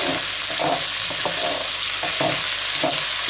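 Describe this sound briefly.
Garlic-ginger paste sizzling in hot oil in a metal karahi, a steady hiss, while a wooden spatula stirs and scrapes it across the pan bottom in repeated short strokes.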